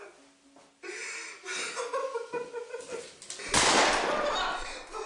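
Wordless vocal sounds from a voice, then, about three and a half seconds in, a very loud cry that lasts over a second and is loud enough to distort.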